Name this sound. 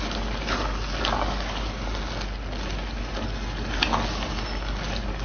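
simmering pot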